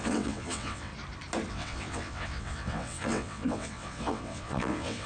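An adult dog and a puppy playing: panting and scuffling, with a few short sharp sounds scattered through it, the loudest about three seconds in and near the end.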